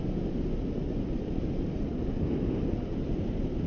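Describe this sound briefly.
Wind from the paraglider's flight rushing over the handheld camera's microphone: a steady low rumble.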